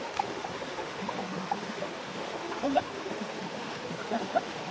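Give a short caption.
Shallow mountain stream running over mossy rocks, a steady rush of water with a few brief gurgles and splashes.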